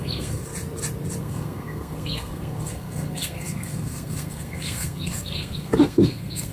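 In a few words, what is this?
chicken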